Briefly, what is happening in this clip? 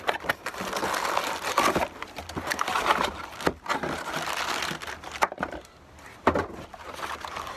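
Cardboard box flaps and plastic packaging bags rustling and crinkling as a boxed power tool is unpacked by hand, on and off with a few short pauses.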